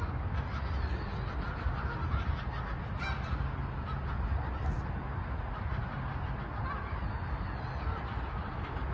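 A flock of Canada and greylag geese honking and calling at close range, scattered honks over a steady low rumble.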